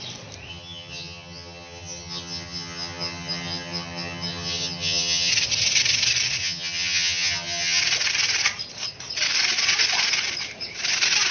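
Steel-wool pad scrubbing a wet, soapy copper circuit board, a rough scraping that comes in strokes with short breaks from about four and a half seconds in, as the toner is rubbed off the etched traces. Before that, a quick run of faint high ticks.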